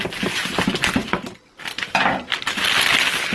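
Scissors snipping through a plastic mailing bag, with rustling clicks. After a brief pause about one and a half seconds in, the plastic crinkles steadily as the box inside is pulled out of the bag.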